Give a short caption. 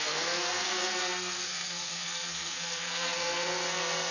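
Hexacopter's six electric motors and propellers whirring steadily as it descends under automatic return-to-launch control, the pitch wavering as the controller trims the motors.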